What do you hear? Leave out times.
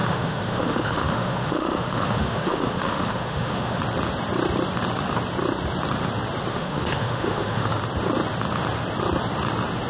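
Domestic cat purring faintly, the purr swelling and easing in a slow rhythm with its breathing.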